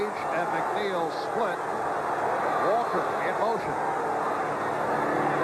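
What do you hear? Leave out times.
Large football-stadium crowd: a steady, dense din of many voices and shouts.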